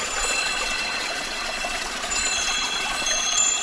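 Soft chimes ringing: several high, clear tones that hold and overlap, with a new cluster coming in about halfway through and dying away near the end.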